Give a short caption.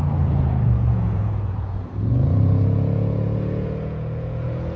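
Saab 340B twin turboprops on a landing.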